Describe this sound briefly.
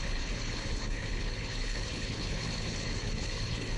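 Honda ATC70 mini three-wheeler's swapped-in 125cc single-cylinder four-stroke pit-bike engine running under way at cruising speed, its pitch shifting now and then.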